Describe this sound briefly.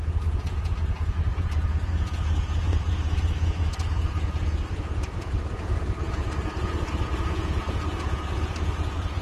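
1993 GMC Jimmy's V6 engine idling steadily, a low even hum.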